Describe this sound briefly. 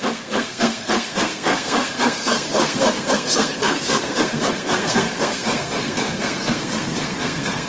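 LNER A1 Pacific steam locomotive 60163 Tornado, a three-cylinder engine, working a train with a sharp, regular exhaust beat. The beats quicken and grow steadily louder as it approaches and draws level.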